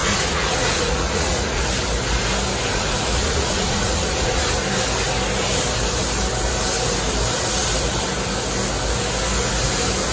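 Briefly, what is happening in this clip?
Water from a handheld shower sprayer running steadily onto a wet dog's coat and into a stainless steel grooming tub.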